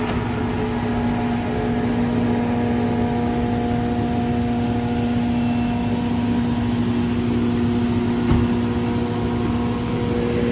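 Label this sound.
machine hum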